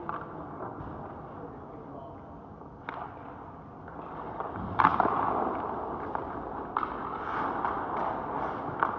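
Hockey stick clacking against a puck on the ice, a few sharp hits with the loudest about five seconds in, over skate blades scraping the ice from about four seconds on.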